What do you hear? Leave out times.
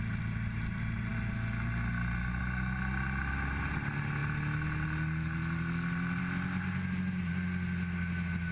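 Motorcycle engine heard from an onboard camera on the bike at track speed.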